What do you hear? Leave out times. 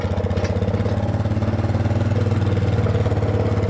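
ATV engine running, settling into an even, pulsing idle.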